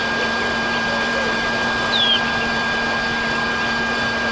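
Egyptian goose gosling giving one short, high peep that falls in pitch, about two seconds in, over a steady background hiss and a thin steady tone.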